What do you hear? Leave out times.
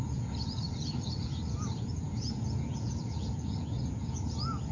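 Birds chirping again and again, with a few short rising-and-falling whistled calls, over a steady low outdoor rumble.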